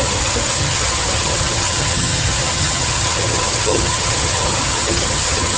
recorded with contact microphone on the one of the oldest lithuanian wooden bridge.